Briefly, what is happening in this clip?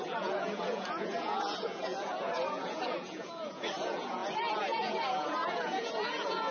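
Overlapping chatter of many people talking at once.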